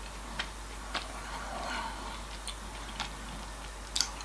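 A person quietly chewing chocolate, with a few faint mouth clicks over a steady low hum.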